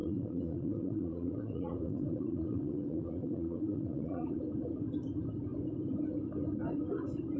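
Steady low drone of an Airbus A320 airliner cabin, with a faint murmur of voices.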